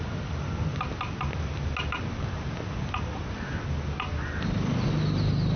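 Kitchen knife chopping on a wooden cutting board: a string of sharp, irregular taps. Near the end, a low steady hum comes in.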